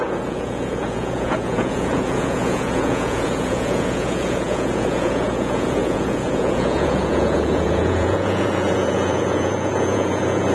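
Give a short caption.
Borewell drilling machine running, with a loud, steady rush of air and water from the bore.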